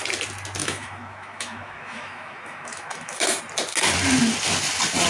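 Bubble wrap and plastic packaging rustling and crinkling as it is handled. The crinkling goes quiet for a couple of seconds, a sharp click comes about three seconds in, and steady crinkling follows.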